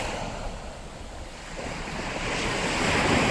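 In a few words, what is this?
sea waves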